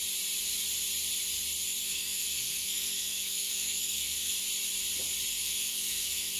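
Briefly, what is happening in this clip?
Steady hiss with a faint, even hum underneath, from a flex-cable bonding machine running at idle, with no distinct strokes or clicks.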